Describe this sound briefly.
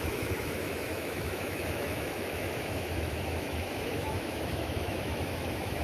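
Swollen, fast-flowing floodwater rushing steadily, with a low rumble underneath.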